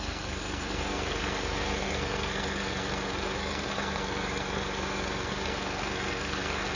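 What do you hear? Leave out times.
Sea-Doo jet ski engine idling steadily out of the water, fed cooling water from a garden hose on its flush fitting during a leak test of a newly replaced exhaust manifold.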